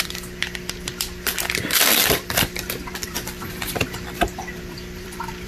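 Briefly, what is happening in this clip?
Foil Pokémon booster pack wrapper being handled.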